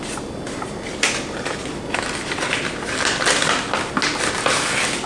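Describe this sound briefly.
Photo prints and paper handled at a table: soft rustling and scattered light clicks and taps as the pictures are shuffled through.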